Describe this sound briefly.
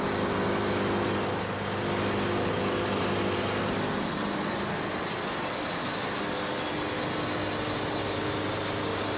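Wood-Mizer LT70 band sawmill running steadily as its saw head travels along a Kentucky coffee tree log, the band blade sawing a cut. The running sound holds an even level.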